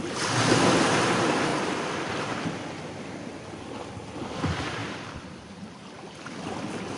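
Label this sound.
ocean waves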